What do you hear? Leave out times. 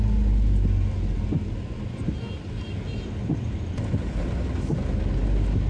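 Rain drumming on a moving car, many raindrops ticking irregularly on the glass and body over the steady low rumble of the car driving on a wet road, heard from inside the cabin.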